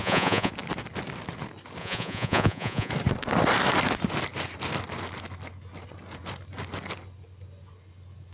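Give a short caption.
Dry cage bedding of paper and wood shavings rustling and crinkling as it is disturbed.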